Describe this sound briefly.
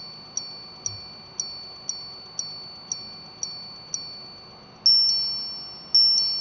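Chopard L.U.C Full Strike Tourbillon minute repeater striking 12:59 on its monobloc sapphire gongs.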